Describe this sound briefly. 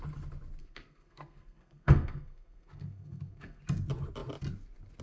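Spanner wrench clicking and knocking against the metal cover plate of a kayak pedal drive as it is fitted and turned to snug the housing. Lighter clicks and rattles, with a few sharp knocks.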